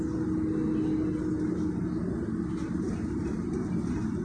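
Cabin sound of a Sinara 6254.00 trolleybus driving at steady speed: the even hum of its DTA-3U1 traction motor, with one steady tone, over the low rumble of tyres on a wet road.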